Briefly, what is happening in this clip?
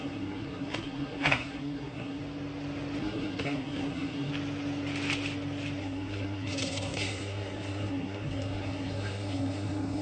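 Dry, crisp leaves crackling as they are handled and crumbled by hand, in several bursts, over a steady machine hum.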